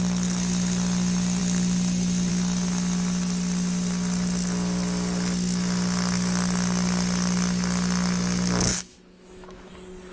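AC TIG welding arc on cast aluminum, run from an AC buzz-box welder with a high-frequency box: a steady buzz with a hiss over it, cutting off suddenly about eight and a half seconds in.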